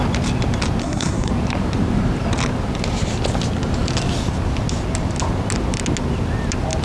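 Footsteps on a dirt path with scattered light, irregular clicks and rustle from handling a baitcasting rod and reel, over a steady low rumble.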